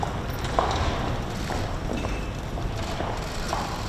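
Hard-soled shoes stepping on stone steps: irregular clicks over a steady outdoor hum.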